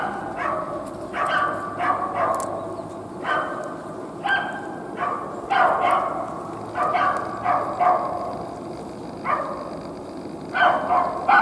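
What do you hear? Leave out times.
A dog barking repeatedly, in runs of several short barks with brief pauses between them.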